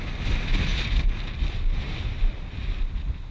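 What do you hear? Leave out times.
Wind buffeting the camera's microphone, an uneven low rumble that rises and falls in gusts.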